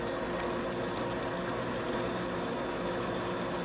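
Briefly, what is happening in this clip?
A high-speed rotary tool spinning a stack of 80-grade 3M abrasive wheels against a briar pipe bowl, texturing the wood, with a dust collector running at the same time. It makes a loud, steady whine and rush.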